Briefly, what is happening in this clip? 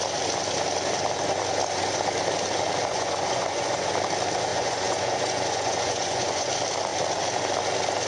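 Kawasaki KLR650 dual-sport motorcycle riding at a steady pace on a gravel road: its single-cylinder engine running evenly, mixed with steady wind and tyre-on-gravel noise.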